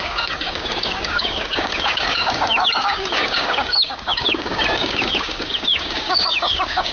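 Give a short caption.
A flock of farmyard chickens clucking and calling in many short overlapping calls as they gather at scattered feed grain, with some wing flapping.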